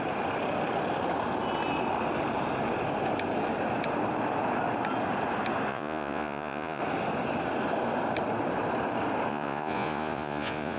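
Steady outdoor background noise: an even rushing hiss, with a few faint ticks scattered through it.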